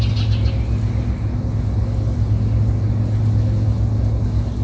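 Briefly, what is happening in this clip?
A steady low mechanical drone.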